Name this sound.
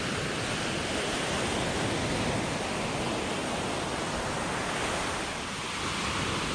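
ocean waves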